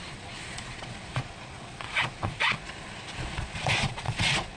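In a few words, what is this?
stamp cleaning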